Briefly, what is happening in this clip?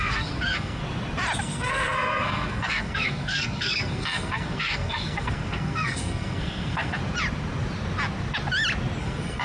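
Birds chirping and calling: many short sharp chirps throughout.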